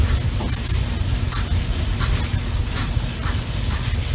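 Sharpie permanent marker drawing short strokes on paper, a faint string of quick scratchy marks one after another.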